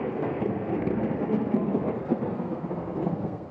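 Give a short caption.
Thunder from a close lightning strike.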